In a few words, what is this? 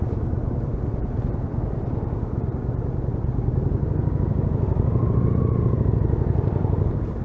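motorcycle engine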